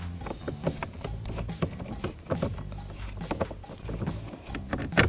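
Hands and a ratchet working the kick panel's mounting bolts into the dash: a run of irregular small clicks and taps, with a couple of sharper knocks about half a second in and about four and a half seconds in.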